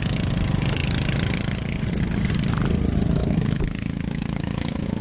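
Racing lawn tractor's small engine running steadily at low speed close to the microphone, dipping slightly in level about three and a half seconds in.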